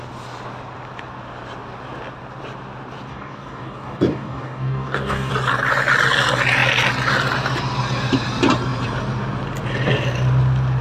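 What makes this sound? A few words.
vehicle engine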